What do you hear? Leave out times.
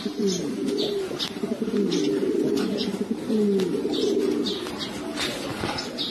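A flock of domestic pigeons cooing continuously, many voices overlapping, with scattered short sharp clicks.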